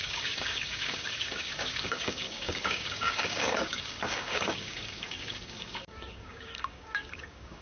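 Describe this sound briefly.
Whole snakehead fish deep-frying in a wok of hot oil.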